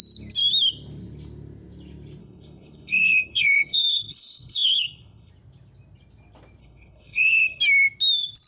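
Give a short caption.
Male oriental magpie-robin singing.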